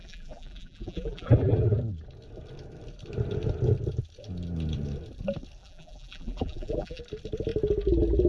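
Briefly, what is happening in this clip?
Muffled underwater sound picked up by a diving camera: irregular rushes of moving water and bubbling gurgles, with occasional knocks, as a speared fish is handled underwater.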